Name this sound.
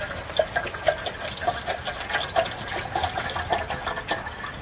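pouring water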